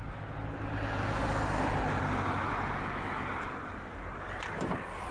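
A passing vehicle, its road noise swelling to a peak about one and a half seconds in and then fading away, over a steady low hum; a few sharp clicks near the end.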